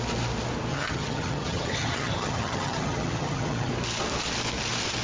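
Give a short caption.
A steady low hum.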